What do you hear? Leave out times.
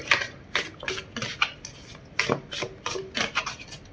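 Tarot cards being shuffled by hand.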